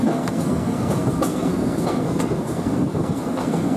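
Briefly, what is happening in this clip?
Steam-hauled heritage railway passenger coach running along the line: a steady rumble of wheels on the track, with the clickety-clack of rail joints, heard through an open carriage window.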